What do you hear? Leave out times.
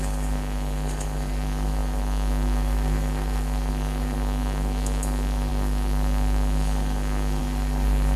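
Steady electrical mains hum.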